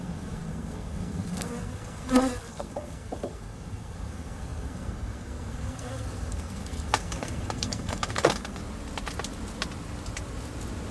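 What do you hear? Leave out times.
Honeybee colony buzzing steadily in an open hive, the bees agitated and defensive. A few sharp knocks and cracks come from the hive tool prying the straw mat cover loose from the frames.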